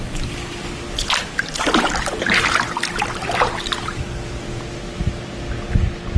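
Bare feet wading and splashing on the shallow stone entry step of a swimming pool: a run of splashes and trickles between about a half and three and a half seconds in.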